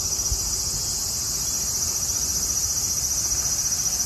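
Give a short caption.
A dense chorus of singing insects: one steady, high-pitched buzzing trill with no breaks, over a faint low rumble.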